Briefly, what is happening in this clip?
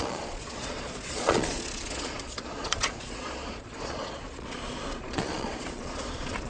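Mountain bike rolling fast down a dirt singletrack: a steady rushing of tyres on packed dirt.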